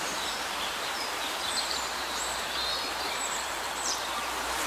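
Outdoor ambience: a steady hiss with small birds chirping in short, high-pitched calls. Near the end the rush of a shallow stream over stones swells in and becomes the main sound.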